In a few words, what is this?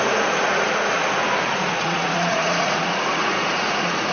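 engine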